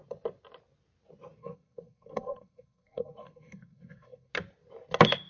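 Quick, irregular mouth-made chewing and munching noises, a child pretending that a toy is eating, with two sharp knocks near the end.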